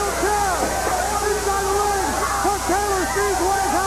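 Arena wrestling crowd shouting and hooting: many overlapping yells that rise and fall in pitch, each about half a second long, over a steady low electrical hum.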